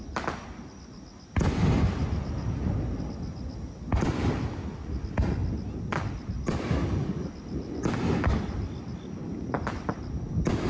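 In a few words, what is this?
fireworks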